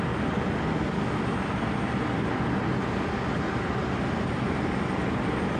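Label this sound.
aircraft engine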